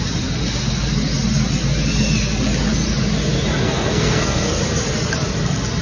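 Steady low rumble of a running vehicle engine under a constant hiss, without a break.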